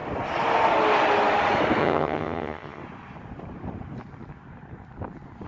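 A vehicle passing at highway speed, its noise swelling and then fading over about two seconds, with wind buffeting the microphone.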